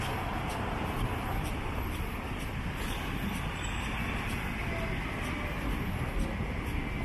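Steady city street ambience: road traffic going by with a low rumble.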